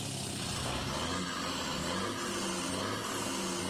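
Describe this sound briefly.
Diesel engines of tuned semi-trucks revving through loud exhaust pipes, their pitch rising and falling in repeated revs.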